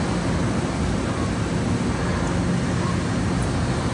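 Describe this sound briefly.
2001 Cincinnati FTV850-2500 vertical machining center running, a steady whir of its drives and pumps as the spindle head travels.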